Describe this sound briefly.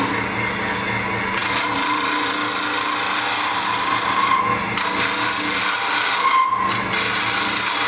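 Wood lathe running with a steady motor hum while a hand-held turning tool cuts a tenon on a spinning maple burl blank, a continuous shaving hiss that eases off and comes back a few times.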